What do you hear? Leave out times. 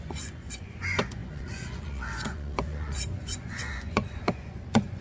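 Heavy cleaver chopping through pomfret onto a wooden chopping block.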